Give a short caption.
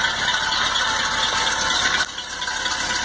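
1965 Ford F-100's 352 cubic-inch FE V8 idling steadily on a cold start, exhaust running through a new stock-style replacement muffler; the carburettor is not yet tuned.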